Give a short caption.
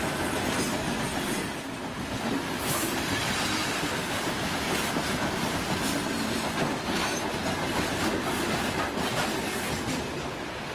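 Freight train of open gondola wagons rolling past close by.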